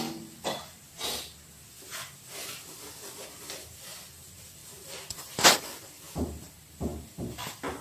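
Chalk knocking and scraping on a chalkboard as an equation is written, in irregular taps, the sharpest about five and a half seconds in and a few duller thuds near the end. A short pitched sound comes right at the start.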